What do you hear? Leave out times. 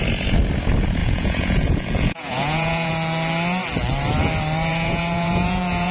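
Two-stroke chainsaw running at full throttle while cutting through a felled teak log.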